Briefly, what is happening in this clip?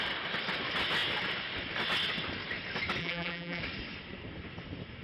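Empty container flat wagons of a freight train rolling past, with repeated wheel knocks.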